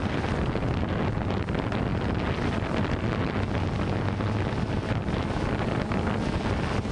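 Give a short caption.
A camera drone's motors and propellers running steadily, heard with wind rushing over the onboard microphone.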